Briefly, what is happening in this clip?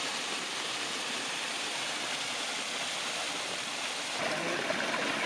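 Steady rush of flowing river water.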